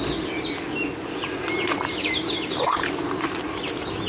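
A hand squelching and sloshing through a thick, wet slurry of fermented kitchen-waste liquid fertilizer in a metal pot, with small birds chirping repeatedly.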